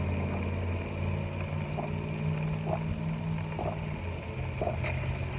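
Low steady hum of a parked car's engine idling, heard inside the cabin, with a few faint soft sips through a straw from a drinking cup.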